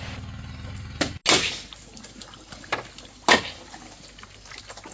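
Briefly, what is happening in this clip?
Hammering.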